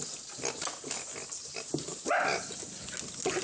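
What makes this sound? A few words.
dog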